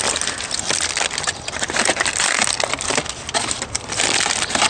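Aluminium foil crinkling in the hands as a foil packet is handled and folded, in irregular rustles that are loudest about halfway through.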